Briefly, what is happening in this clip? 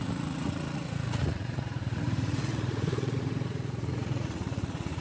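Motorcycle engine running while riding, heard from on the bike.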